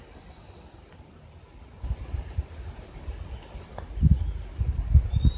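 Steady high insect chorus, growing louder about one and a half seconds in, with a brief rising chirp near the end. From about halfway through, low rumbling thumps on the microphone become the loudest sound.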